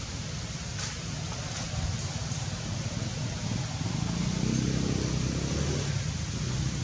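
Steady outdoor noise with the low hum of a passing motor vehicle, which grows louder about four and a half seconds in and then fades.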